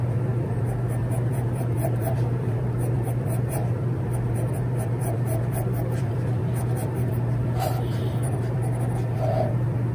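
Graphite pencil sketching on drawing paper: quick runs of short, scratchy strokes over a steady low hum.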